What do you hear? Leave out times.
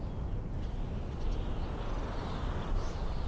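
Steady low wind rumble with scattered bird chirps and calls.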